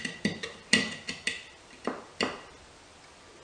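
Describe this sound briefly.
Martini glass clinking against a ceramic plate as its rim is worked for a chocolate rim.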